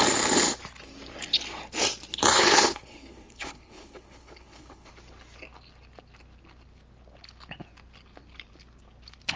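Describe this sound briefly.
A person eating cold buckwheat naengmyeon noodles.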